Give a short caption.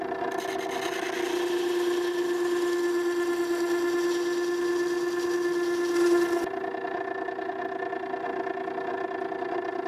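Makita 9820 electric water stone sharpener running with a steady motor hum while a chisel is ground freehand on its coarse wheel.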